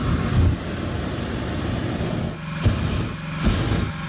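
Hot air balloon's propane burner firing in blasts of hissing roar: one long blast of about two and a half seconds, then two short blasts near the end. A steady engine hum runs underneath.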